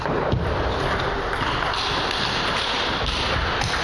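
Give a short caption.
Scattered taps and thumps of table tennis play: a ping-pong ball striking bats, table and the wooden floor, with footsteps, over a steady noisy hall background.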